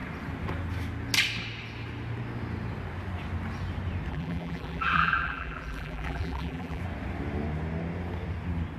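Steady low rumble with one sharp crack about a second in, typical of a wooden staff striking the concrete floor. A brief high-pitched call stands out about four and a half seconds in.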